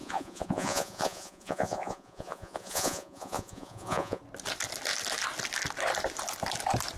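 Cardboard trading-card box and card packs being handled: scattered clicks and taps, then denser crinkling and rustling from about four and a half seconds in as the box is opened.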